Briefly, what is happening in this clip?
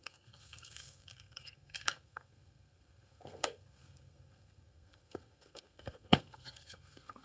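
Plastic containers clicking and knocking as they are opened and handled over a plastic bowl, with short rustles of small foam beads being poured out.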